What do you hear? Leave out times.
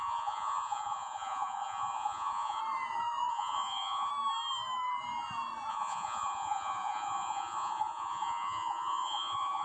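Police vehicle sirens in a convoy.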